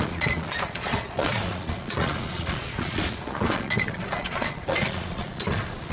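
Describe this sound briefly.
Automatic bag-on-valve aerosol filling machine running.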